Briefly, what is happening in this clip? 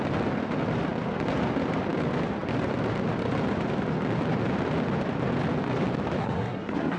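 Kerala temple-festival fireworks (vedikettu) going off in a dense, unbroken barrage, the bangs and crackles following so closely that they run together into one continuous din.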